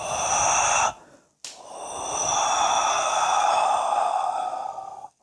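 A person breathing out loudly twice: a short breath, then after a brief pause a long one lasting about three and a half seconds.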